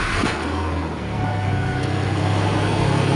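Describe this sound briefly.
Ford F-150 pickup engine running.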